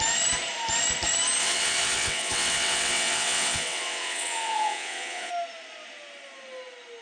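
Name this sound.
Tesla turbine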